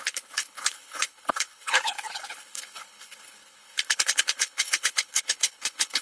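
Chef's knife chopping a carrot on a plastic cutting board: a few separate cuts at first, then from about four seconds in a fast, even run of chops, several a second.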